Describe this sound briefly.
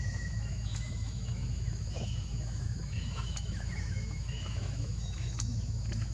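Outdoor ambience: a steady high insect drone with short bird chirps now and then, over a low background rumble, and a few light clicks.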